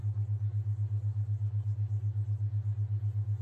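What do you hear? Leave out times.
Steady low theta-wave tone, a deep hum with a fast, even pulse.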